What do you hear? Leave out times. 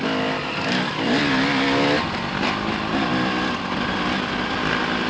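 Enduro dirt bike engine heard from on board, its revs rising and falling over and over as it rides, over a steady rush of wind and trail noise.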